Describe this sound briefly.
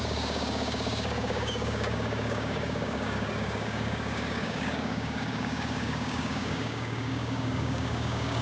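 Big diesel engines of racing trucks running at low revs as the trucks drive slowly past.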